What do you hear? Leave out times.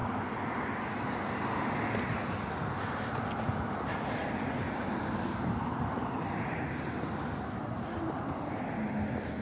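Street traffic: cars passing one after another on a busy road, a steady rumble that swells as each goes by.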